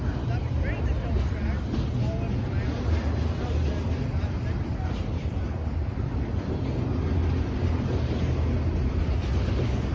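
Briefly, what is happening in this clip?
Norfolk Southern double-stack intermodal freight train rolling past close by: a loud, steady rumble of steel wheels on rail as the container well cars go by.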